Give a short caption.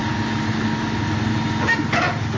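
Caterpillar 320 GC tracked excavator's diesel engine running as the machine climbs onto a low-bed truck trailer, its steel tracks clanking now and then.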